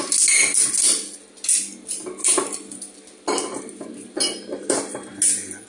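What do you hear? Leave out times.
Cutlery and dishes clinking.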